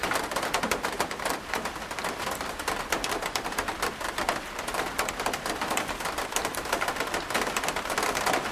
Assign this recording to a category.
Sound effects > Other